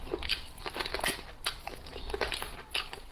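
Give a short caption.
Close-up chewing and biting of braised pork trotter, with many short, irregular crunching clicks.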